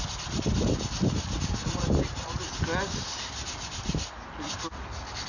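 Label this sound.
sandpaper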